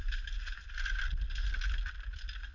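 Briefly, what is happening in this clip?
Bamboo canes rustling, clicking and snapping against a body-worn camera as someone pushes through a dense bamboo thicket. Underneath is a heavy low rumble of the camera being jostled.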